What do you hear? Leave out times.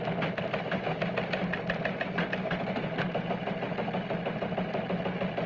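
An engine idling steadily with a rapid, even beat.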